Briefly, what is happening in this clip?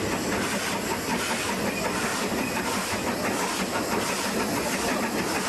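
Ex-South African Railways NG15 2 ft gauge steam locomotive working hard, heard close from on the train: steady exhaust and running noise with a faint regular beat and the clatter of the wheels.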